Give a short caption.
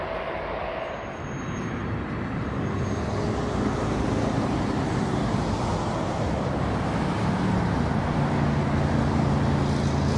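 Jet airliner noise on the runway.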